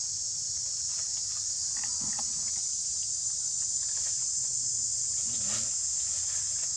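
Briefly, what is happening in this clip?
Steady, high-pitched drone of insects in woodland, with faint scattered clicks and rustles.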